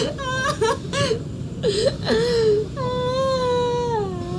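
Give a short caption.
A woman laughing in short high bursts.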